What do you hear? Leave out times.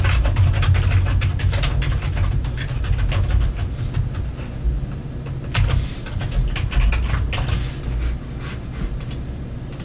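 Typing on a computer keyboard.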